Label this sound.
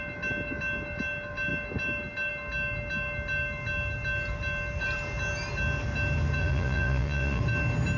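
railroad crossing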